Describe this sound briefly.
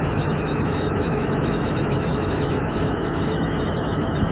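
Steady jet engine noise on a flight line.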